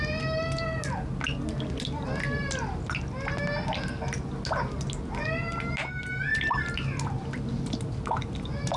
Gouttes d'eau dans la grotte, des enfants discutent autour.
Tech Note : Sony PCM-M10 internal microphones.